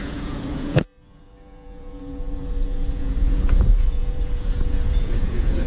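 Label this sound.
water splashing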